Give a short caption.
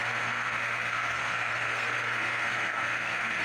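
Chopped pechay and sardines sizzling steadily in a frying pan while the greens wilt, over a low steady hum.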